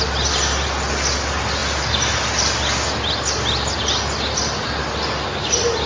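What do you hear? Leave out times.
Rural outdoor ambience: small birds chirping many short high notes throughout, over a steady low rumble of background noise.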